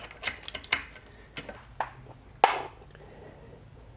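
A 14 mm socket wrench turning the crankshaft bolt of a motorcycle engine through the side cover's inspection hole: a string of irregular sharp metal clicks and clinks, the loudest about two and a half seconds in.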